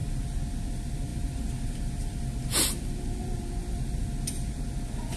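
Steady low background rumble with one short, sharp hiss about two and a half seconds in, then a few light plastic clicks as toy kitchen dishes are handled.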